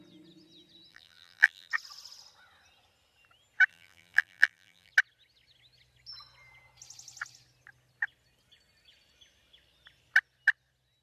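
Turkey calls: about a dozen short, sharp cluck-like notes, spaced irregularly, with songbirds twittering faintly behind them.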